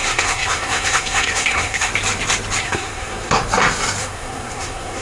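Steel mixer-grinder jar with its plastic lid on, shaken by hand with a little water inside to rinse out the chutney: a run of small rattles and clicks. About three seconds in come two louder knocks as the jar is handled and the lid is opened.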